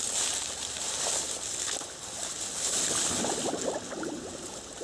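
Dry reed stems rustling and crackling in irregular bursts as a person in chest waders pushes through and clears them, the loudest burst about three seconds in, with some sloshing of feet in shallow muddy water.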